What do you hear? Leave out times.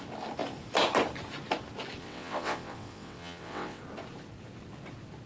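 Mystery Minis cardboard blind boxes and black foil wrappers being handled and opened, with scattered sharp clicks and knocks as small vinyl figures are set down on a table.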